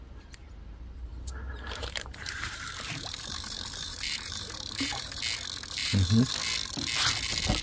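Carp fishing reel ratcheting rapidly while a hooked carp is being played. The sound starts about two and a half seconds in and grows louder.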